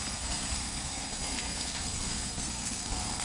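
Three sharp knocks, a little under a second apart, over a steady low rumble.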